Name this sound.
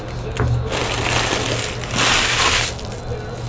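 foil wrapper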